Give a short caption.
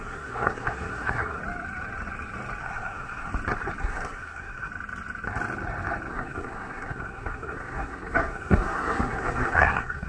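Quad bike (ATV) engine running while riding a rough dirt trail. The engine speeds up and eases off with the throttle, and scattered knocks and rattles come from the bumps.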